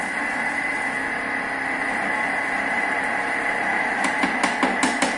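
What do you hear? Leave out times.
Thermomix kitchen robot running steadily at mixing speed, its motor giving a constant whine as the blades mix the dough.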